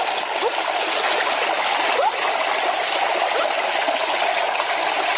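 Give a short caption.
Shallow rocky stream running over stones in a steady rush, with small gurgles here and there.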